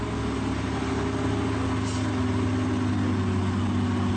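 Heavy diesel truck engine running steadily as the truck approaches, its pitch rising slightly and the sound growing a little louder.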